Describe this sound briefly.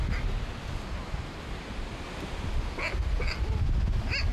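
Low rumbling of clothing rubbing against a body-worn camera while walking.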